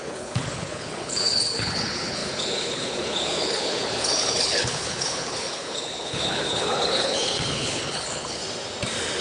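A futsal ball kicked and passed on an indoor court, with several dull thuds, and sneakers squeaking in short high chirps on the floor. Players call out now and then, echoing in the large hall.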